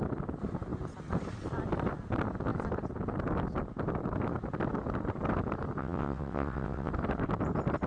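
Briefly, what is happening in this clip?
Wind buffeting the microphone over the steady running of a motorcycle tricycle's engine, heard from inside its sidecar while riding.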